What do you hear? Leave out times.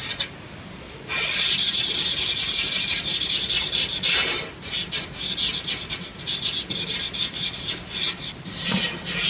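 Felt-tip marker rubbing on paper in quick back-and-forth strokes, colouring in a shape: a faint, scratchy hiss that stops and starts.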